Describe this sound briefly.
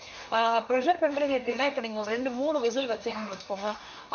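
A woman talking, with no other sound standing out.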